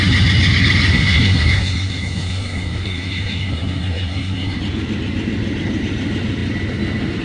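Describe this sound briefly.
Diesel freight locomotives passing with a deep, pulsing engine throb.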